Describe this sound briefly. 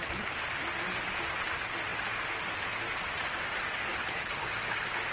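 Steady rain falling on a corrugated roof and leafy plants, with scattered sharper drop hits and drips from the roof edge.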